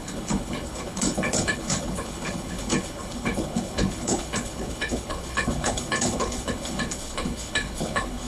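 Märklin 4097 model steam engine unit running slowly and unevenly on steam from a small homemade boiler, giving a string of irregular clicks and ticks, a few a second, with the sharpest pair about one and a half seconds in. It is labouring under its rope-winding load with not quite enough boiler pressure.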